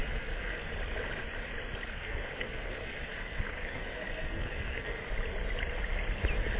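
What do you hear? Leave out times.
Steady underwater ambient noise of a swimming pool picked up by a submerged camera.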